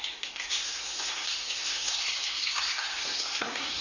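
Whole green chilies dropped into hot oil with tempering cumin, fenugreek and mustard seeds in a clay pot: the oil breaks into a strong sizzle within the first second and keeps sizzling steadily, with scattered crackles from the seeds.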